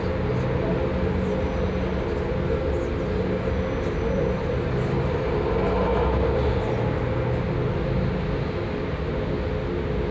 Cetatuia Park, Klausenburg, Rumänien - Cluj, Fortress Hill project, water fountain sculptures
At the temporary sound park exhibition with installation works of students as part of the Fortress Hill project. Here the sound of the water fountain sculpture realized by Raul Tripon and Cipi Muntean in the second tube of the sculpture.
Soundmap Fortress Hill//: Cetatuia - topographic field recordings, sound art installations and social ambiences
Cluj-Napoca, Romania, 27 May 2014, ~10:00